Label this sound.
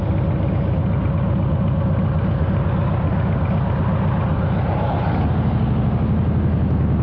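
motorcycle engine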